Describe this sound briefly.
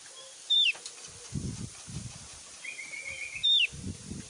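Javan grey-throated white-eye (opior Jawa) singing.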